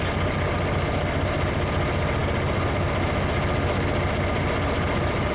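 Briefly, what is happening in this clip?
Detroit Diesel Series 60 engine of an MCI D4000 coach bus, heard from on board, running steadily at an even pitch.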